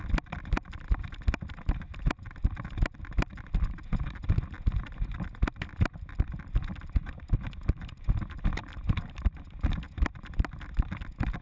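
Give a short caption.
An American Staffordshire Terrier running flat out with a camera harnessed to its back.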